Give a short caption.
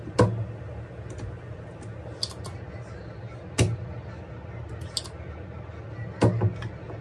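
Scattered sharp clicks and light taps of hand tools, a screwdriver and a soldering iron, against an inverter air-conditioner circuit board and the bench, about nine in all at uneven intervals, over a steady low hum.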